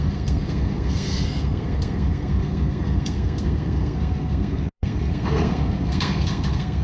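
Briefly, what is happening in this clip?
Diesel-electric locomotive engine running steadily at low throttle as it creeps past, with scattered clicks from the wheels over the rail joints. There are a few short hisses of air.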